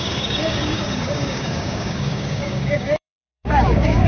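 Busy street background: steady traffic noise with faint voices in the distance. About three seconds in, the sound cuts out completely for half a second, then returns with voices nearer by.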